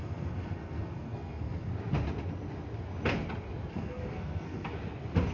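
Kintetsu Nishi-Shigi Cable funicular car running downhill on its rails: a steady low rumble with several sharp knocks from the running gear, the loudest about five seconds in.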